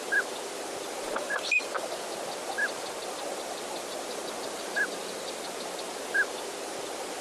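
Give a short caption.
Eurasian teal drakes giving their short, high whistled 'krick' calls again and again at irregular intervals.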